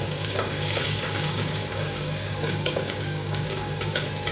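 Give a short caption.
Caramel milk popcorn sizzling in a gas-heated popcorn kettle as it is stirred, with a steady low hum and scattered sharp clicks; the caramel coating is nearly done.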